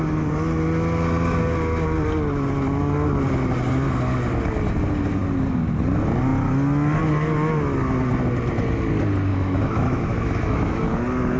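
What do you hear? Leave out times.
2021 Polaris Switchback Assault 850's two-stroke twin snowmobile engine running hard under changing throttle.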